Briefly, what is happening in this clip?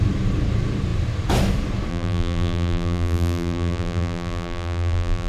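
A karateka performing the kata Seiyunchin barefoot on foam mats, making a handful of short, sharp sounds with the strikes and stances.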